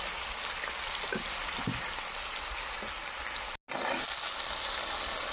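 Masala paste and chopped tomatoes sizzling steadily in hot oil in a metal wok, with a couple of light knocks from a metal spatula stirring. The sizzle cuts out for an instant about three and a half seconds in.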